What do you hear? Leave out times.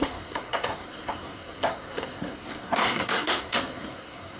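Vinyl graphic film being handled and worked onto the hood.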